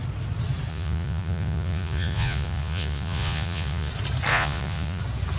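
Steady low rumble of wind on the microphone outdoors, with a brief high sound sweeping downward about two seconds in and a short burst a couple of seconds later. The sound cuts to silence just before the end.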